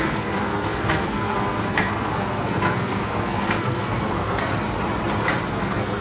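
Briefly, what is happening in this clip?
Paper embossing (graining) machine running with brown paper feeding through its rollers.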